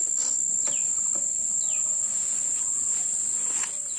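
A steady high-pitched insect trill with a few short, falling bird chirps over it, twice clearly.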